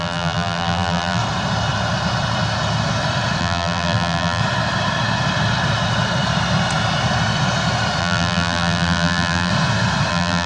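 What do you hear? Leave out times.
HAWE grain overloading wagon unloading through its auger into a truck trailer, driven by its tractor's engine: a steady mechanical drone with a layered whine.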